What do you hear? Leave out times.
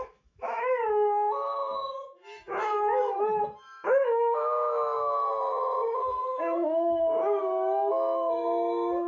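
Huskies howling together: long, wavering howls that overlap one another, with a few short breaks between them.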